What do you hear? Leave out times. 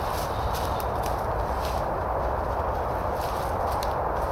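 Footsteps on dry leaf litter, a scattered run of irregular crackling steps over a steady background hiss.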